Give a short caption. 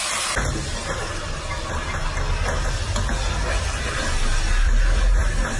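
A knife cutting meat on a wooden board.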